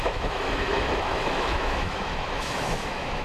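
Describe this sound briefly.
A DEMU train running at speed, heard on board: steady running rumble with the wheels clattering over the track.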